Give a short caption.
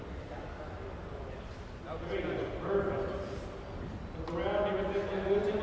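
Indistinct voices talking in a large echoing gym hall, over a steady low background din, with a few short clicks.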